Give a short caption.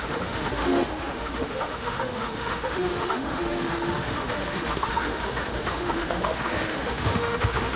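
Hot oil sizzling and crackling as battered food deep-fries in a large pan.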